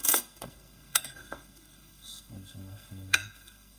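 Metal spoon clinking and scraping against a ceramic plate while digging into pie filling: three sharp clinks, the loudest right at the start, another about a second in and one about three and a half seconds in.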